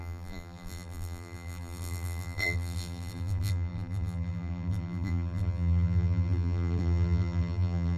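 A single sharp clink of a hard tool against a glass bottle, with a brief ring, a little under two and a half seconds in. Under it a low rumble grows louder through the second half.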